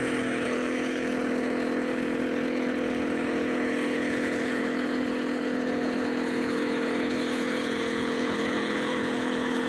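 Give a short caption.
Pulling tractor's diesel engine running flat out under full load as it drags a weight-transfer sled. It holds a high, steady pitch.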